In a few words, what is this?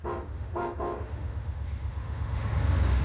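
passenger train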